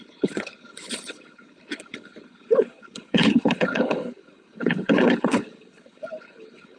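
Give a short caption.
Sheets of craft paper rustling and crinkling in irregular bursts as they are handled and torn.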